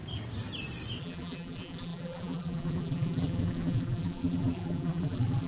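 Low rumble of a motor vehicle engine, growing louder about halfway through, with a few short bird chirps in the first half.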